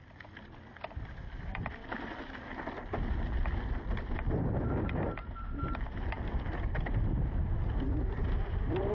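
Wind rushing over the camera microphone and the low rumble of a Stealth Bomber electric bike riding off, louder from about three seconds in as it gathers speed, with scattered clicks and rattles.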